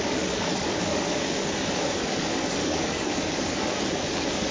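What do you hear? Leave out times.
Small forest waterfall pouring over rocks into a pool: a steady, unbroken rushing splash of water.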